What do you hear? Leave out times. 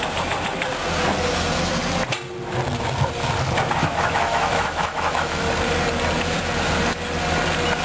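Komatsu PC200-8 Hybrid excavator's diesel engine running under working load while it digs and loads a dump truck, with a steady whine that comes and goes on top of the engine.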